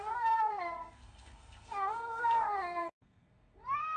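Domestic cats meowing: two drawn-out meows about a second apart, each rising then falling in pitch. Then, after a short gap, a second cat gives a long meow that slides up at its start.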